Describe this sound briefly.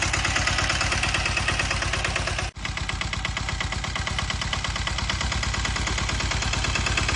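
Saneda (motorcycle-based farm tractor) engine running under load while pulling a seed drill through the field, a rapid, steady train of exhaust beats.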